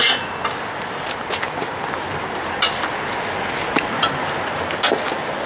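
A steel tyre-changer bar clinking and knocking against a motorcycle wheel rim and the changer stand as it is worked to lever the tyre bead off. One loud clank comes about a third of half a second in, followed by scattered lighter clinks.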